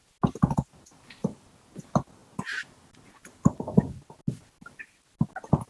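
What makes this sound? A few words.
stylus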